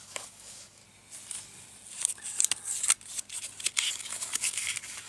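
Book pages being handled and turned: paper rustling and crinkling with small clicks, starting about a second in.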